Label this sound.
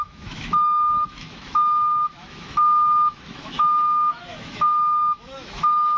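vehicle beeper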